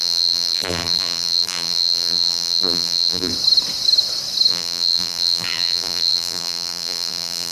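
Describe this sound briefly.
Insects at dawn in a salt marsh.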